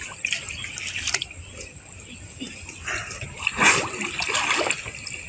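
Muddy canal water splashing, trickling and dripping as people wade and stir it up, with a louder splash about three and a half seconds in as a handful of mud and weeds is lifted out of the water.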